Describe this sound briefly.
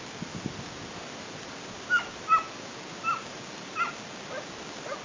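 Dogs yipping.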